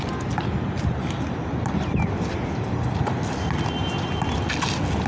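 Basketball bouncing on asphalt, a series of irregularly spaced thuds.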